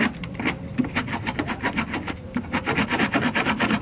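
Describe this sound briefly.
Rapid back-and-forth hand-sanding of the rusty steel underbody of a Mazda MX-5 NB with a small abrasive pad, in about four bouts with short pauses between. This is the surface being scuffed clean of rust before anti-rust treatment.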